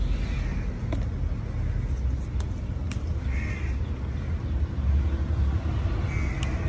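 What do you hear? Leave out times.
Harsh bird calls, each short, heard several times, over a steady low rumble with a few sharp clicks.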